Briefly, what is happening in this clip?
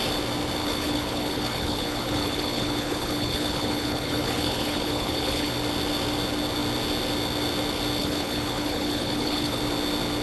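Steady hiss with a faint constant high whine and low hum from the trail camera's own recording.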